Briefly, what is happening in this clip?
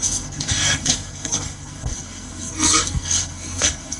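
Soft rustling with scattered light clicks and taps from hands and clothing moving in quick signing gestures close to the microphone.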